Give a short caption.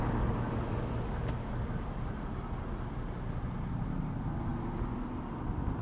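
Outdoor road ambience: a steady rumble of traffic.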